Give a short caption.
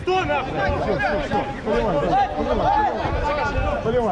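Players shouting and calling to each other during play, several voices overlapping.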